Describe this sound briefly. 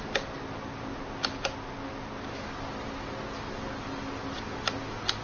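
Rolleicord's Compur leaf shutter being worked by hand.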